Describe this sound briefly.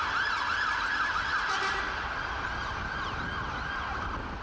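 Sirens of a Scania P270 fire engine and a Renault Master ambulance on an emergency run.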